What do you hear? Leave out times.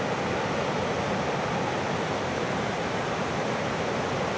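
Waterfall and river rapids: a steady, unbroken rush of water with no change in level.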